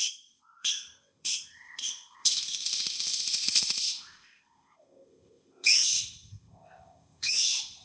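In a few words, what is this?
lovebird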